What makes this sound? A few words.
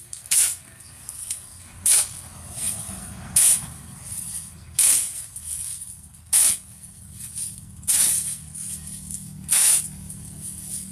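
shovel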